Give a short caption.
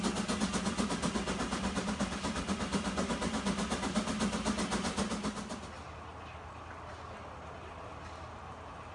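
Steam traction engine driving a belt-powered sawmill.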